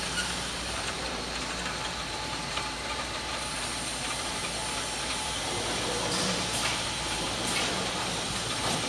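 Automatic carton packing machine running, a steady mechanical hum with a constant hiss. Several sharp clicks and knocks from its mechanism come in the second half.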